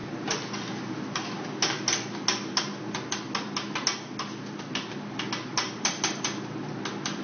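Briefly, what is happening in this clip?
Two metal spatulas clacking and scraping on a steel griddle as scrambled eggs are chopped and turned: irregular sharp clicks, sometimes several in quick runs, over a steady low hum.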